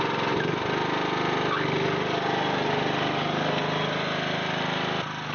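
John Deere 240 riding lawn tractor's engine running steadily as the mower drives off, with a brief dip in level near the end.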